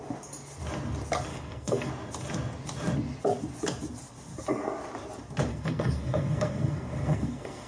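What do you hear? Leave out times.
Clunks, scrapes and rattles of heavy steel machine parts being handled as a chuck is fitted onto a dividing head on a lathe's cross slide.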